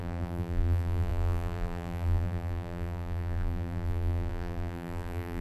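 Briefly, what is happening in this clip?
City street ambience: a steady low rumble of road traffic.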